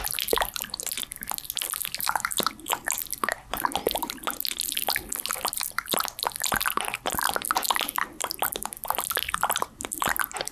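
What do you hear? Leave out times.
Layered ASMR mouth sounds made right against a fluffy-covered microphone: a dense, continuous run of quick mouth clicks, several tracks overlapping.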